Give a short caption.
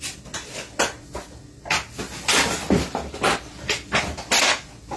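Irregular kitchen clatter: knocks and clicks of things being handled, set down and opened at a counter, with a few louder knocks.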